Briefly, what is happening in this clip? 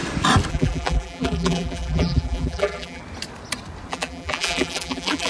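Slate being trimmed with a hand slate cutter and handled on a slate roof: irregular sharp clicks, crunches and scrapes.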